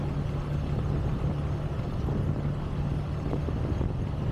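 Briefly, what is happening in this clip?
Motorcycle engine running steadily at a cruising speed of about 30–40 km/h, heard from the rider's seat.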